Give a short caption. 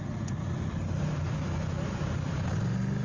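An ATV engine revs hard under load, stuck in thick mud. The revs are held high for long stretches.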